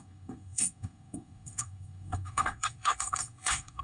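Small plastic clicks and taps of LEGO bricks being handled and pulled off the model by hand: a few isolated clicks, then a quick cluster in the second half, the loudest near the end.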